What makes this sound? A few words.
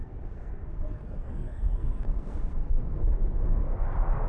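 jet engine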